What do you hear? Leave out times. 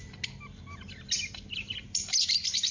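Caged lovebirds chirping.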